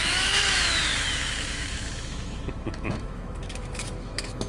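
A sudden hissing whoosh that fades over about two and a half seconds, then metal hand tools clinking as they are picked up and handled on a table.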